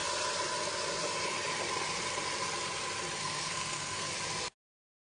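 Soaked urad dal and rajma sizzling steadily in hot spiced oil in a pressure cooker, a small click near the start; the sound cuts off suddenly about four and a half seconds in.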